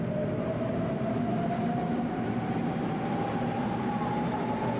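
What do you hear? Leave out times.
Naples Metro Line 1 train running.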